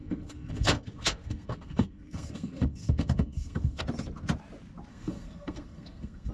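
Irregular clicks and knocks of fishing gear being handled and people moving on a small boat's deck. A steady low hum runs underneath and stops about one and a half seconds in.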